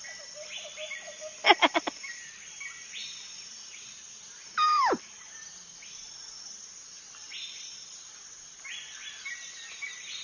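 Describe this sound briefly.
Outdoor ambience of birds chirping over a steady hiss of insects.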